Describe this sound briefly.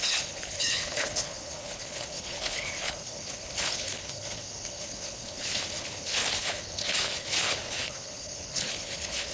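Rustling and scraping of dry grass, leaves and a thin stick being handled and bent close by, in short irregular bursts, over a steady high-pitched background drone.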